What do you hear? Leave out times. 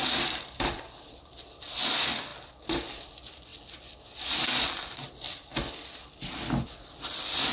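Soapy sponge squeezed and squished by a gloved hand in thick foamy cleaning paste.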